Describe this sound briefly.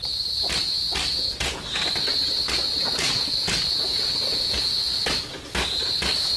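Bamboo poles knocking and clacking as they are handled and set into a fence.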